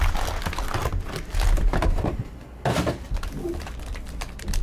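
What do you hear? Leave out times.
Cardboard hobby box being opened and foil-wrapped trading card packs handled, crinkling in irregular bursts, with a quieter stretch in between.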